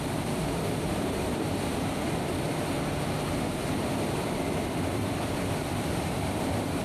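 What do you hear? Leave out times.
SRK Smart Wash automatic rollover car wash running, its rotating brushes scrubbing a car's body amid water spray and the gantry's machinery, a loud, steady rushing noise.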